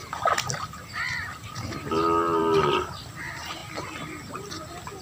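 A cow lowing once for about a second near the middle, with a crow cawing shortly before it and small birds chirping around it.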